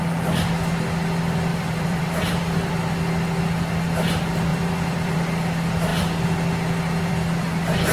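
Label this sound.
CNC lathe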